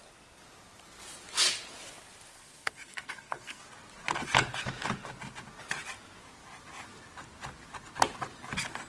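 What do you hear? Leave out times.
Hands working on a car door's exterior handle mechanism.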